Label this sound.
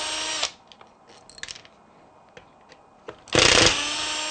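power screwdriver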